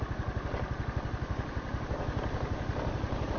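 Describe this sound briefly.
Small motor scooter engine running at low speed over a rough dirt track.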